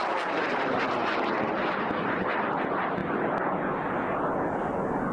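High-power rocket motor burning during the boost: a loud, steady, crackling roar that holds without letting up.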